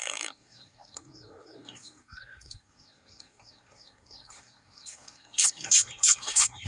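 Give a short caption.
Birds chirping: loud, sharp, high-pitched calls come in quick series.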